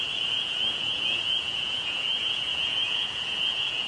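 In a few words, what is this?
animal chorus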